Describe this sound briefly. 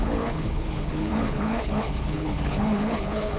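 Lada VFTS rally car's four-cylinder engine running hard, heard from inside the cabin; the pitch rises and drops a few times.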